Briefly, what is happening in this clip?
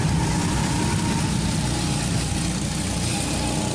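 Small go-kart engines running steadily as karts drive around a track, with a small-engine hum.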